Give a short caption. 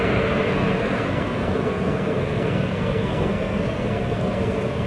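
Embraer ERJ-195LR jet engines running steadily.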